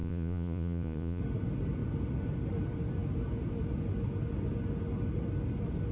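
Steady cabin roar inside a Boeing 737-800 on its descent to land, heard from a window seat over the wing: airflow and the CFM56 turbofan engine make a loud, even rumble, with a steady hum running through it.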